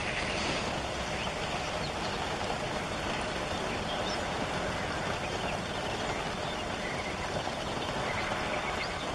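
Steady outdoor wind noise: an even hiss with irregular low rumbling from wind on the microphone.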